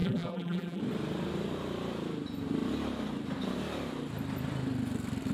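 Small motorcycle engine of a sidecar delivery cart loaded with crates of glass bottles, running close by as it rides past, its note rising and falling.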